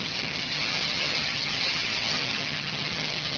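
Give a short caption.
Heavy rain pouring down, with runoff from a roof edge splashing onto the ground, a steady hiss.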